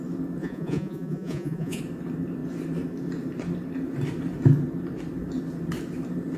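Close-up eating sounds: chewing and small clicks as food is picked from the plate, over a steady low hum, with one sharper knock about four and a half seconds in.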